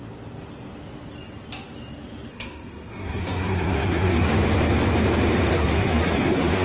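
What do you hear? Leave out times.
Diesel locomotive D.4512 at the head of a freight train.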